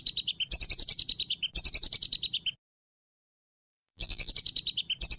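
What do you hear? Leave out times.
Whistling duck (belibis) calling.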